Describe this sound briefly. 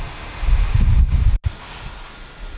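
Wind buffeting an outdoor camera microphone, heard as a loud gusting rumble across several shots joined by sudden cuts.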